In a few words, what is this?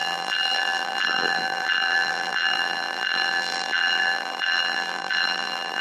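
train bell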